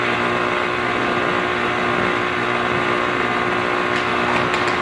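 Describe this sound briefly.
Stand mixer motor running steadily on low speed, its beater turning through thick sweet potato pie filling in a steel bowl.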